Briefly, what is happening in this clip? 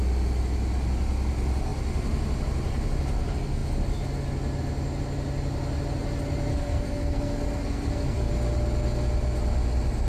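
Alexander Dennis Enviro500 double-decker bus running: a steady low engine drone that eases off and picks up again a few times as the bus drives.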